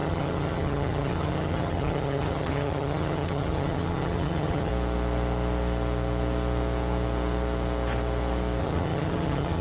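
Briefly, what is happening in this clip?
A steady electrical hum with a buzz of many overtones, unchanging in pitch and level throughout.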